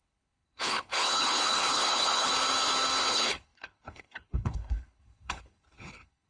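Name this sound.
power tool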